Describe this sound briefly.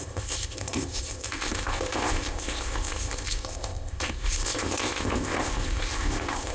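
Blocks of dyed gym chalk crumbling and crunching in bare hands: a steady crackle of breaking chalk and powder, with frequent sharp snaps as pieces break off.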